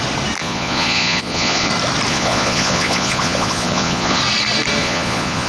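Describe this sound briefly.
Water splashing and sloshing in several surges as a Malayan tapir rises from lying in its pool and moves about in the water.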